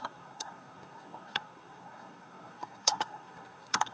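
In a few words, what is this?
keyboard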